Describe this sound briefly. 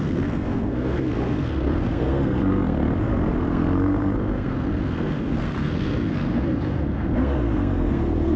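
Husqvarna FC350 motocross bike's single-cylinder four-stroke engine revving up and down continuously under racing load. Short rushes of noise come a few times over a constant low rumble.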